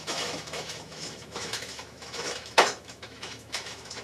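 Clear plastic tube package of Christmas ball ornaments being handled and opened: crackling plastic and small clicks, with one sharp, loud click a little under three seconds in.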